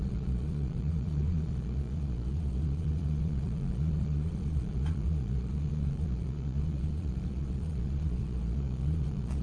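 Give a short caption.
Cabin noise of an Airbus A380 airliner in flight shortly after takeoff: the four turbofan engines and rushing airflow as a steady low rumble.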